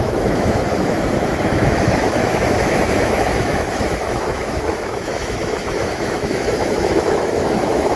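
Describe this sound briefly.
Steady rushing of ocean surf breaking and washing up a sandy beach.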